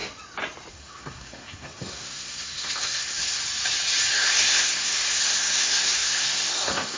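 Food sizzling in a hot pan on the stove. The sizzle builds about one and a half seconds in, holds, and eases off slightly near the end, after a few light clicks at the start.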